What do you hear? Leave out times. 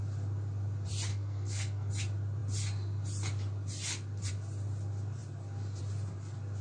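A steady low hum.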